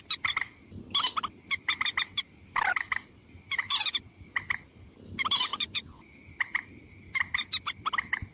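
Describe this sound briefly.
Runs of short, sharp clucking and croaking calls of a rail (mandar), repeated throughout with brief gaps. A steady high thin tone runs underneath.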